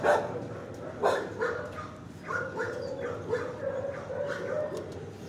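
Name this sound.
dog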